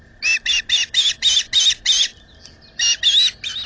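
Osprey calling close to the microphone: a quick series of about seven shrill whistled chirps, then three more after a short pause.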